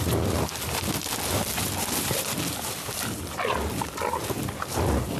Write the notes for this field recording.
At the end of the day, the buffalos came to eat some food the worker of the park gave to them with his truck. The bisons came really close to us. Sound recorded by a MS setup Schoeps CCM41+CCM8, Sound Devices 788T recorder with CL8, MS is encoded in STEREO Left-Right, recorded in may 2013 in the Tallgrass Prairie Reserve close to Pawhuska, Oklahoma (USA).